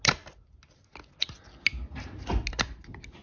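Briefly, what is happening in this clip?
Small screwdriver prying and scraping between the coil windings of an arc welder's transformer: a run of sharp, irregular metallic clicks and short scrapes.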